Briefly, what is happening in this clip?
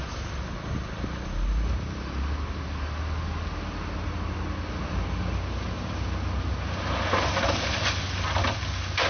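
Heavy earthmoving machine's diesel engine running steadily.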